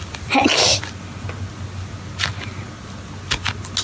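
A short, breathy vocal burst from a person about half a second in, followed by a few faint clicks.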